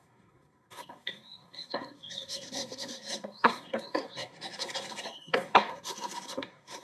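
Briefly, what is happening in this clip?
Wooden beams knocked and shifted on a wooden workbench, with sharp knocks early on.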